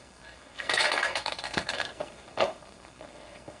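A spray paint can being shaken, its mixing ball rattling rapidly for about a second and a half, followed by a couple of single knocks.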